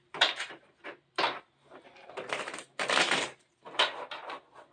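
Tarot de Marseille cards being taken from a cloth pouch and shuffled by hand: a string of short, irregular rustling strokes.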